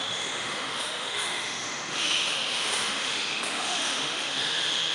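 Steady background noise of an indoor sports hall between rallies, with faint voices and an occasional light click of a table tennis ball.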